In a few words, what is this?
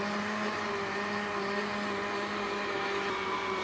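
blender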